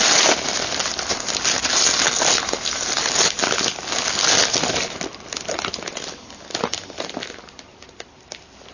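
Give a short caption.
Gift wrapping paper being torn and crumpled as a present is unwrapped.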